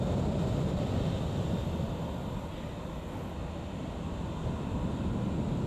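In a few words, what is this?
jet engine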